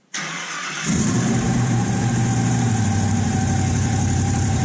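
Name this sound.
V8 engine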